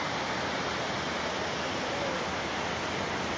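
Mountain stream rushing fast over rocks and boulders, a steady rush of white water.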